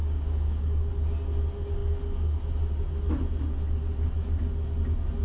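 Liebherr luffing-jib tower crane's drive running steadily under a load of about 6.5 t, heard inside the operator's cab as the jib luffs up: a deep rumble with a steady whine over it. A brief knock comes about three seconds in.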